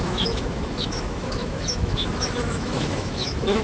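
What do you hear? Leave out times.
Flies buzzing around and landing, with a scatter of quick, high chirps throughout and a few louder passes.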